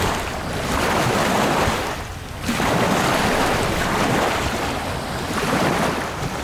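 Rushing water like waves washing in, a noise that swells and ebbs every couple of seconds.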